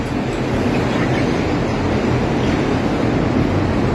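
Steady mechanical noise of a dairy milking parlor's machinery: the milking system's vacuum and milking units running continuously while cows are being milked.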